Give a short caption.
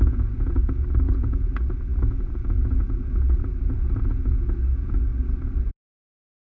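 A vehicle driving along a gravel track: a steady low rumble of engine and tyres with a few faint ticks.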